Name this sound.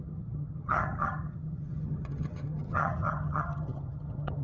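dog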